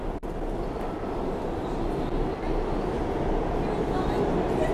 Soundscapes > Urban
Out of Subway, into edge of Times Square
Leaving the subway and exiting the subway station at the edge of Times Square in New York.